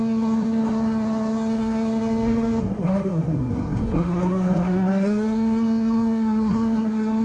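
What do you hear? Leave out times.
Arctic Cat Wildcat XX race UTV's engine running hard at high, nearly constant revs, heard from inside the cockpit. The revs dip briefly a few times.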